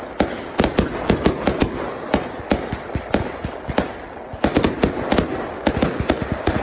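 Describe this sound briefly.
Aerial fireworks going off: many sharp bangs in quick succession.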